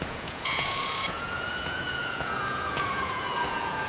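A siren wailing in one slow sweep, its pitch rising a little and then falling away. A short burst of static hiss comes under it about three-quarters of a second in, with a few faint clicks.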